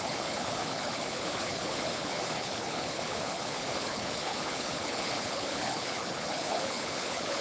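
Floodwater rushing out through the row of arched spillway outlets of the overflowing Bhatghar dam, a steady, unbroken rush of falling water.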